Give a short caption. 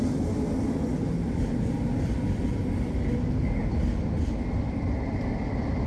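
A SkyTrain train pulling out of the station.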